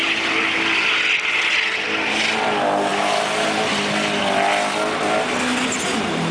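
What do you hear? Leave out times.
Drift cars on the track, their engines revving up and down in long rising and falling sweeps.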